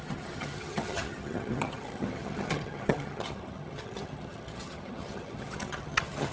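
Scattered light clicks and taps over quiet room noise, the sharpest a single knock about three seconds in.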